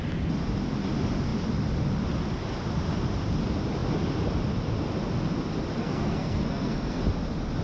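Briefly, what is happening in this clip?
Steady rushing roar of a flooded whitewater river, heavy with low wind rumble on the microphone.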